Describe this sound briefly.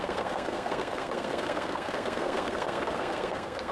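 Heavy rain falling steadily: a dense, even patter of drops that holds at the same level throughout.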